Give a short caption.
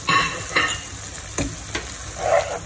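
Wooden spoon stirring sliced beef in a frying pan with a steady low sizzle from the hot pan, its burner just turned off. Several sharp knocks of the spoon against the pan.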